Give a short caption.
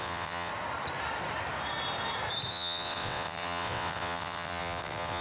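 Indoor volleyball being played in a large, echoing hall: ball contacts over steady chatter and calls from players and spectators.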